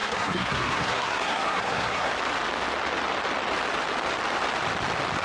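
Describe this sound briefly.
Heavy rain falling steadily.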